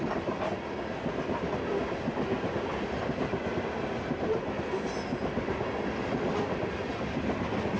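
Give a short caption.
Loaded coal cars of a freight train rolling past at track side: a steady, loud rumble of steel wheels on rail, with a rapid clickety-clack from the wheels crossing the rail joints.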